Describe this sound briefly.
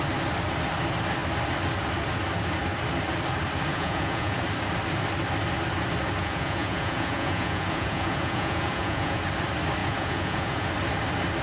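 Biosafety cabinet's blower fan running: a steady rushing noise with a low hum that does not change.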